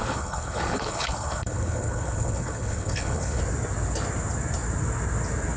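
A few light metal clicks and taps as a small kettle is handled and set onto a wood-burning camp stove, over a steady high insect drone and a low rumble.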